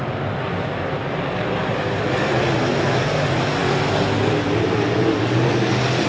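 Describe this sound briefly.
Dirt late model race cars' V8 engines running hard around a clay oval, several cars at once.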